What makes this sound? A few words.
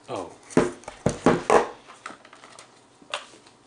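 valve venting gas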